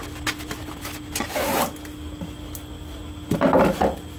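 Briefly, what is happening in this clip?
Cardboard firework box being opened by hand and its cardboard tube slid out: rubbing and scraping of cardboard with small knocks.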